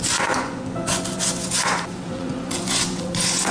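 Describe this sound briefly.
A chef's knife slicing through a peeled onion and striking the cutting board.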